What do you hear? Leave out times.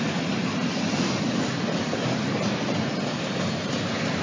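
Double-stack intermodal freight cars rolling past, a steady noise of steel wheels running on the rails.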